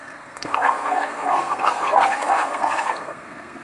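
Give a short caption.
Wooden chopsticks stirring a creamy sauce in a frying pan: wet sloshing with light clicks of the chopsticks against the pan.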